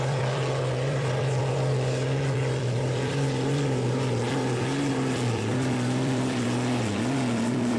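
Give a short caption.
Valtra 'Hot Hunter' super-farm pulling tractor's diesel engine running flat out under full load as it drags the weight sled.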